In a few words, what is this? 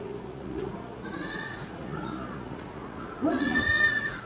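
animal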